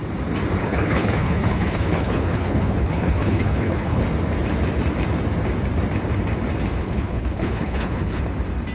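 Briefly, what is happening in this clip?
Gypsum board production line running: the steady rumble and clatter of roller conveyors carrying plasterboard.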